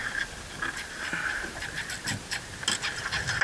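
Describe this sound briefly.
Baitcasting fishing reel being cranked, its gears ticking in a quick, steady run of clicks as a topwater bait is retrieved.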